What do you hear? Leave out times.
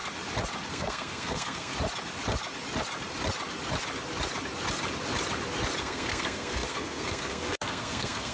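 High-speed paper cup making machine running.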